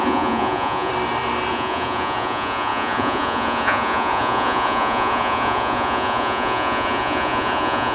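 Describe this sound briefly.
Electric fish grinder running steadily as it grinds fish into chum, a continuous motor drone with several held tones.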